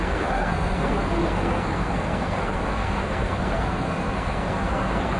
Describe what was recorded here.
Voices, water, a sneeze, a bell - the inner city of Aarau